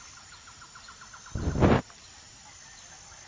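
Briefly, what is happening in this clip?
Rural outdoor ambience: a steady high chirping throughout, with rapid trills coming and going.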